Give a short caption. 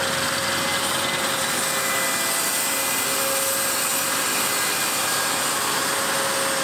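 Claas Lexion tracked combine harvesters running while harvesting wheat: a steady mechanical drone of engine and threshing machinery, with a faint wavering whine.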